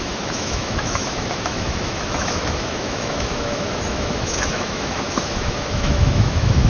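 Short, very high, thin bird call notes repeated at irregular intervals, with a few faint light taps and a low wind rumble rising near the end.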